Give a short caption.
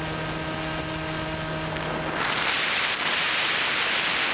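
Airflow rushing over a GoPro mounted on a Skywalker X5 flying wing, heard as loud, steady wind noise.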